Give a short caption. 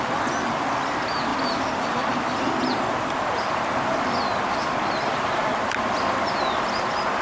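Outdoor ambience with small birds chirping: short, high, downward-sweeping chirps scattered throughout over a steady hiss.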